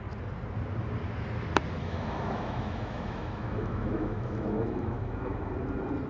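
Outdoor background noise: a steady low rumble with one sharp click about one and a half seconds in.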